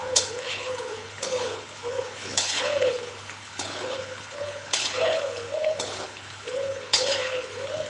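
Chickpeas frying in hot oil in an iron kadai, with a steel slotted spatula scraping and knocking against the pan about once a second as they are stirred. A bird calls over and over in the background.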